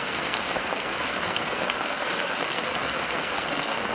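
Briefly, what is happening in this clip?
Heavy downpour of rain falling on flooded streets: a steady, even hiss.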